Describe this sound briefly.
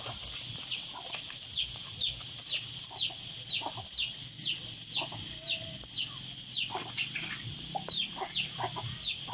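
Red junglefowl clucking in short, scattered calls.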